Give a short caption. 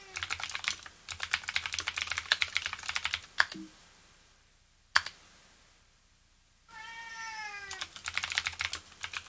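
Typing on a Leopold FC750R with spring-lubed Cherry MX Blue switches: clicky keystrokes in quick bursts with a few short pauses.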